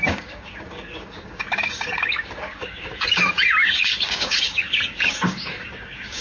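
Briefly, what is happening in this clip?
Budgerigars chattering and warbling in a continuous stream of chirps, with louder stretches of fast twittering several times.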